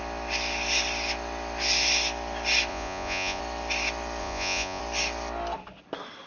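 Dual-action airbrush spraying paint in about a dozen short hissing bursts over the steady electric hum of its small air compressor. Both stop about five and a half seconds in.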